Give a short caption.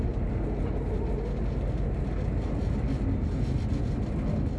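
General Motors EMD diesel engine of a former CIE A class locomotive running, heard inside the cab.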